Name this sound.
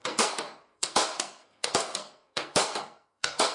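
cap gun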